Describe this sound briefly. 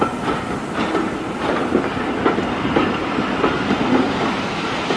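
Steam-hauled passenger train passing close by at low speed as it arrives: LMS Black Five 4-6-0 steam locomotive No.45428 and its coaches.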